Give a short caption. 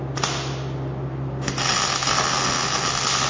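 MIG welder arc crackling as the cut-off eye is welded back onto a steel hydraulic cylinder rod.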